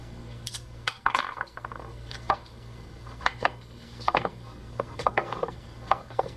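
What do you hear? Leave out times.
Irregular small clicks and taps as the metal and plastic parts of a South Bend Mudville spinning reel, its shaft and a small hand tool are handled and set down on a workbench mat, over a steady low hum.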